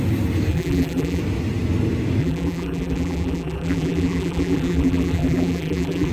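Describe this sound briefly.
Passenger coaches of a rapid train rolling slowly past on the rails, a steady low rumble of wheels and running gear.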